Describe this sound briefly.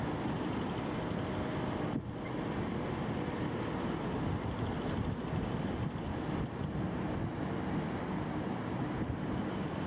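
Train running at a railway station: a steady rumble with a faint low drone throughout.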